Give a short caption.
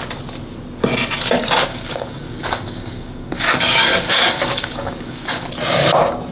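Kitchen knife chopping napa cabbage on a cutting board.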